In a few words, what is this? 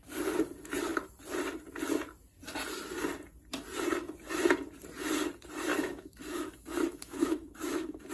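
spatula stirring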